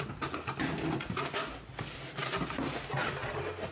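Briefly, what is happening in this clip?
Cardboard shipping box being opened by hand: a folding knife slits the packing tape.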